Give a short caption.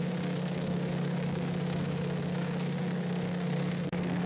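De Havilland Beaver floatplane's engine and propeller droning steadily in flight, heard from inside the cabin.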